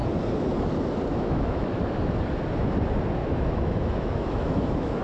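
Surf washing onto the beach, mixed with wind buffeting the microphone: a steady rushing noise.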